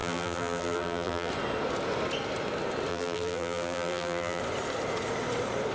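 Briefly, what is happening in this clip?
1/14-scale radio-controlled construction machinery and trucks running: a steady mechanical din with a wavering hum, a constant high whine and a few faint clicks.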